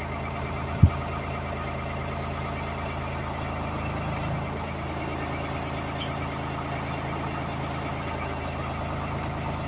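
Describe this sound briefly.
Truck-mounted US Jetting 4018 sewer jetter (4000 psi, 18 gpm) running steadily, its engine and high-pressure pump giving an even drone.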